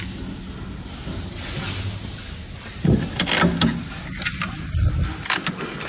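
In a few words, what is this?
wrench and cables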